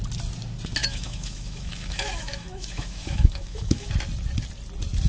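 A hand squishing and kneading raw chicken pieces coated in egg, flour and spice masala in a metal pot: wet squelching and crackling, with a few dull thumps in the second half.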